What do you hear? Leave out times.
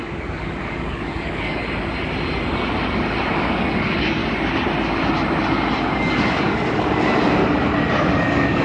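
Airbus A321 jet airliner on landing approach with gear down, flying low overhead: a steady jet engine rumble and whine that grows louder.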